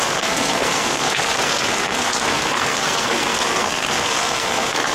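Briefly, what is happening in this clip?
Heavy rain falling steadily.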